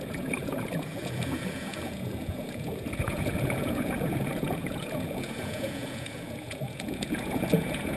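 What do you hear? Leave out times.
Underwater scuba sound.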